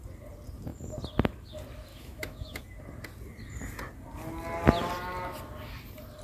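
A single drawn-out animal call, about a second long and falling slightly in pitch, comes about five seconds in. It is preceded by a few faint clicks.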